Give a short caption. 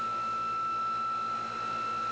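Electric EV drive motor and rotor of a bench test rig spinning up.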